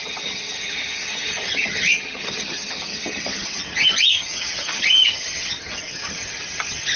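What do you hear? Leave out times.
Cockatiels and lovebirds in an aviary chirping.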